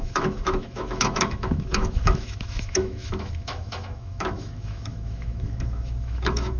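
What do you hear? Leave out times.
Irregular small metallic clicks and clinks of a hand wrench and terminal hardware being worked on, over a steady low hum.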